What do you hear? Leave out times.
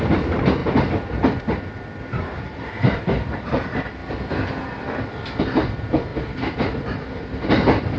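Train running on the rails, heard from inside the passenger car: a steady rumble with wheels clacking over the rail joints, growing louder.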